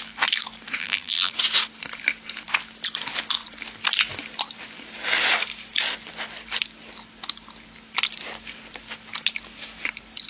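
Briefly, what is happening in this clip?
Close-miked chewing of soft donut: irregular wet mouth sounds and sharp clicks, continuing without pause, over a faint steady hum.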